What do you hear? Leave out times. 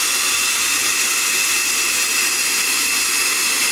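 Hitachi PA2000VH inverter air compressor running steadily: a hiss with a high, steady whine over it. The tank is being charged, just below its top pressure.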